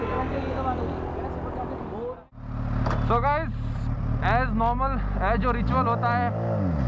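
Kawasaki H2 SX's supercharged inline-four motorcycle engine idling steadily, then given a few throttle blips near the end, the revs rising and falling each time. Men's voices talk over it.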